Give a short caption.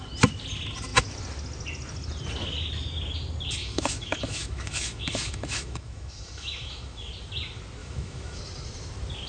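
Scattered knocks, clacks and scrapes of hand digging in stony soil as a wooden post is set and loose earth is scooped out, with a few sharper knocks standing out. Birds chirp on and off throughout.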